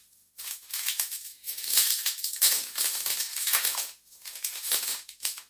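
Foil baseball card pack wrapper crinkling and being crushed in the hand: a run of uneven crackles lasting several seconds, loudest in the middle, after a soft knock at the start.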